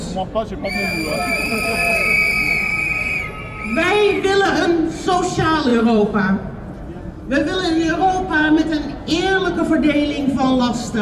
Brussels, Rue de la Loi, European demonstration near the European Parliament.
Manifestation Rue de la Loi, près du Parlement.